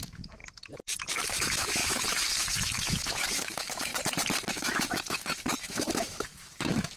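Water pouring and splashing, starting abruptly about a second in.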